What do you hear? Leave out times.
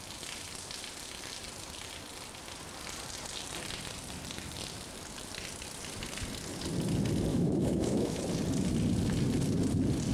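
Steady rain hiss.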